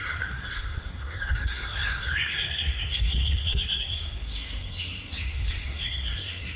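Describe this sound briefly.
Several wild birds calling.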